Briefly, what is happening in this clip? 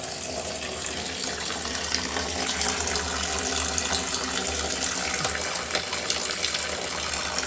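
Filtered water pouring in a strong, steady stream from the open end of a PVC pipe into a partly filled drum, splashing onto the water surface.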